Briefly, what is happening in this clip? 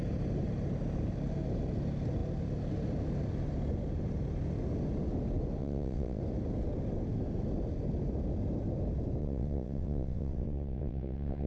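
Honda CRF250L's single-cylinder four-stroke engine running steadily at trail speed, heard from the rider's helmet camera under heavy low wind rumble on the microphone.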